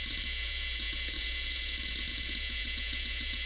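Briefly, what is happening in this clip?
Quantum ProDrive LPS 105S hard drive running with its cover off.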